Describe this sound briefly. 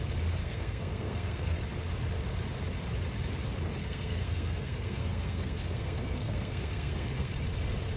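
Tractor engine running steadily under load while towing an Allis-Chalmers All-Crop 60 pull-type combine harvesting soybeans, the combine's machinery running close by. A loud, even drone with a strong low hum that holds throughout.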